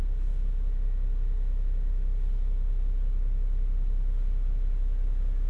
Soundscapes > Urban
As heard sitting on the number 9 bus to Southampton.
bus, Southampton, UK, transportation, transport, engine, vehicle